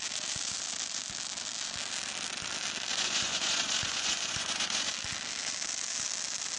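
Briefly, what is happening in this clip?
Fireworks going off, spark-trailed shots rising and crackling, a dense stream of pops over a hiss.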